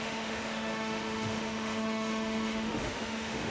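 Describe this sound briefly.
Hydraulic waste-paper baling line running: a steady machine drone with a constant low hum over noise, from the baler's hydraulic power unit and its feed conveyor.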